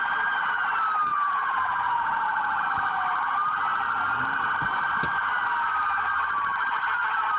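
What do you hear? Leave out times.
Police car siren wailing.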